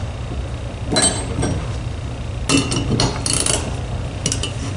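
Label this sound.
ratchet wrench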